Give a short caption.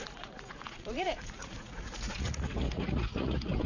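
Action camera strapped to a running Siberian Husky.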